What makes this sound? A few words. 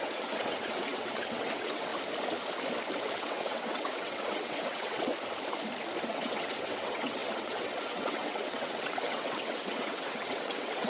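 stream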